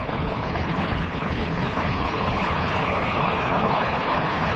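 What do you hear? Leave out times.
Fixed-wing aircraft engines running.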